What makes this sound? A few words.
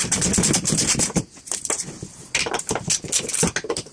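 ratchet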